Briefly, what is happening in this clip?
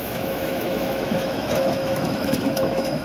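Coupled two-car tram coming round a curve and running past close by, its rumble growing as it nears.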